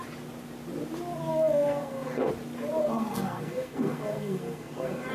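Several high, whining vocal calls that slide and fall in pitch, starting about half a second in, over a steady low hum.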